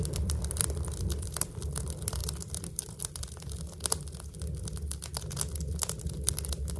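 Split firewood burning in a wood stove's firebox: a constant stream of crackles and small pops over a low, steady rumble.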